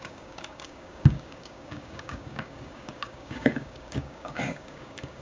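Irregular sharp clicks and light rattles of a thin metal LCD frame coming off its snap clips as it is worked loose and lifted off the panel. A single dull knock about half a second in is the loudest sound.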